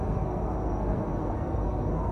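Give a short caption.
Inside an RTA Cleveland Green Line light rail car.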